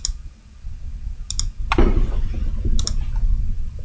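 Four short, sharp clicks spread over a few seconds, three of them quick double clicks, over a low steady hum.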